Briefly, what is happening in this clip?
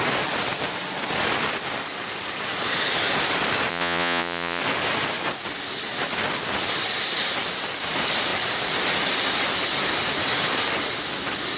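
Welding torch hissing steadily with irregular crackling as steel filler rod is melted onto a small steel part.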